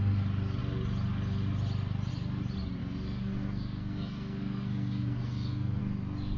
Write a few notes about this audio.
While standing near the church of Rencurel, a biker is passing by. Church bells are ringing and a local decides to shorten the grass. (Recorded with ZOOM 4HN)